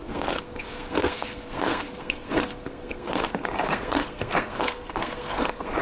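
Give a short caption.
Shaved ice dusted with matcha powder being bitten and chewed close to a clip-on microphone.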